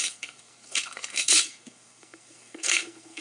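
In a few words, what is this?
coins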